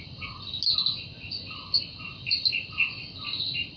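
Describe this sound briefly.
A dense, high-pitched insect chorus with fast pulsing trills, which the uploader takes for cicadas.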